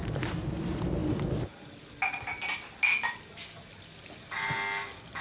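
Low outdoor rumble of traffic that cuts off suddenly, then a few short clinks of dishes at a kitchen sink. An electric door buzzer then sounds twice, each ring under a second, the signal that someone is at the door.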